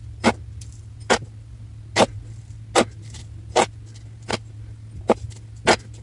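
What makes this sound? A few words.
clock ticking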